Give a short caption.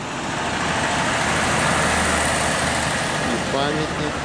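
Road traffic.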